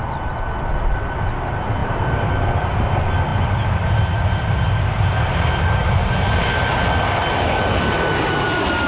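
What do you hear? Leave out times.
Boeing 737 MAX 8's CFM LEAP-1B turbofans at takeoff power as the jet rolls and climbs out.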